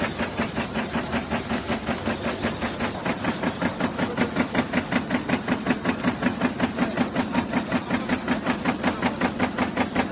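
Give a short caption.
High-speed die-cutting punching machine with an inline printer running at production speed.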